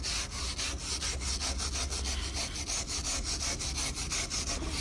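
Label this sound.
scrub brush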